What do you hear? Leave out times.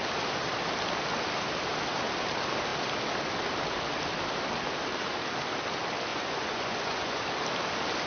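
Steady rain falling, an even hiss that keeps up without change.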